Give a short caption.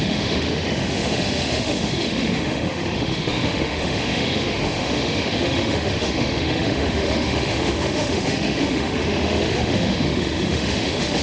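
Freight train tank cars and covered hoppers rolling past, steel wheels clattering over the rail joints again and again above a steady rumble and hiss of wheels on rail.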